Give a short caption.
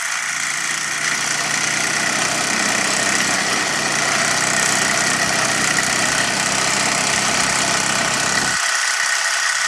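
Small live-steam model traction engines running on the spot, giving a steady hiss with a thin, even high tone throughout.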